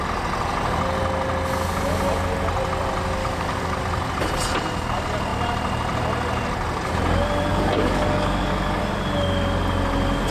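Claas Torion 1914 wheel loader's diesel engine working, with a steady whine from its hydraulics as it lifts and tips a bucket of chopped maize into a truck trailer. The engine note grows louder about six and a half seconds in.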